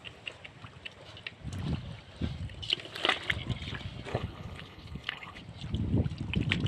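Hands sloshing and scooping through shallow muddy water, with small splashes and trickling drips. The sloshing grows heavier near the end.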